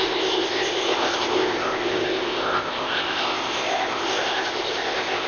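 Several MotoGP race bikes' 1000cc four-stroke engines running hard through a corner, their overlapping engine notes drifting and slowly falling in pitch.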